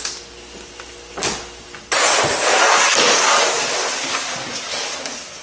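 Hands handling a bent-laminated wooden leg on a hardboard template: two light knocks, then a couple of seconds of rustling scrape with one sharp click, fading away.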